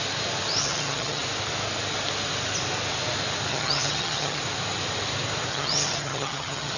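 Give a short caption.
Outdoor forest ambience: a steady hiss and low hum.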